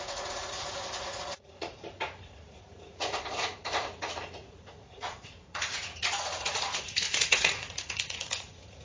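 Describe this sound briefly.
Motor of a Petio Wild Animal battery-powered plush panda toy running in stop-start spells.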